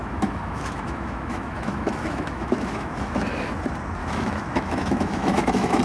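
Cardboard box being pushed and dragged over gravelly dirt ground: a few knocks, then a rough, rasping scrape that grows denser and louder over the last couple of seconds.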